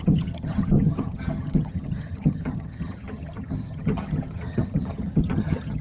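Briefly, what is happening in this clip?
Water slapping and lapping against the hull of a small sailboat, with irregular short knocks of the boat as it rocks.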